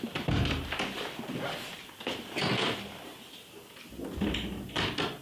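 A heavy thump about half a second in, then shuffling and knocks, and a room door being pulled shut, its handle and latch clicking near the end.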